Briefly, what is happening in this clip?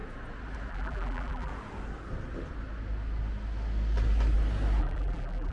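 Street traffic: cars and a motorcycle passing.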